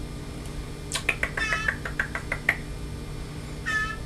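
Young blue jay giving a quick run of short, high-pitched begging calls about a second in, lasting about a second and a half, then one more short call near the end.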